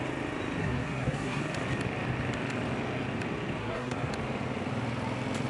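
Steady low background rumble and hiss of ambient noise, with a few faint light clicks in the middle.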